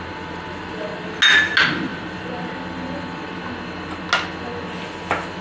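A small glass bowl clinks twice in quick succession against the rim of a plastic mixing container as soaked tapioca pearls are tipped out of it, followed by two softer taps a few seconds later.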